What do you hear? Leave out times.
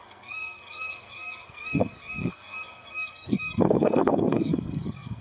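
Bald eagle calling: a rapid series of thin, high chirping whistles, each note rising and falling.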